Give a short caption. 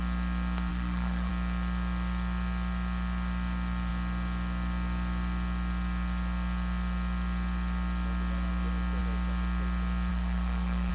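Steady electrical mains hum, a low unchanging buzz.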